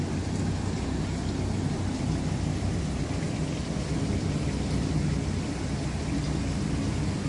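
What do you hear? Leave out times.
Water cascading down through the fill of a 600-ton HVAC cooling tower and splashing into the basin below, a steady rain-like rush over a heavy low rumble.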